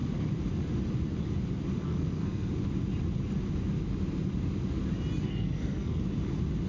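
Steady low rumble of a Boeing 747-400's engines and its rolling on the ground, heard from inside the passenger cabin. A brief, faint high wavering squeal comes in about four and a half seconds in.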